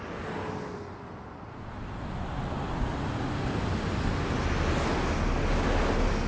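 Road traffic with a double-decker bus approaching and passing: a low engine rumble and tyre noise grow steadily louder through the second half, peaking near the end.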